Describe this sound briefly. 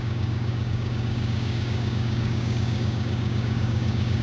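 Diesel engines of two GE ES44AC locomotives (GEVO-12 V12) leading a loaded crude oil train, a steady low drone that grows louder as they approach.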